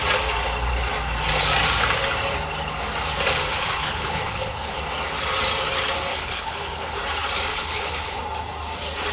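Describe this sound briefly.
Oreck orbital floor machine running with a cotton bonnet pad on laminate flooring.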